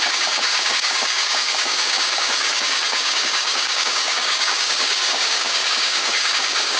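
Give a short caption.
Steam-hauled passenger train running steadily along the line, heard from an open carriage window: a continuous loud rushing hiss of passing air and running gear, with no distinct beats.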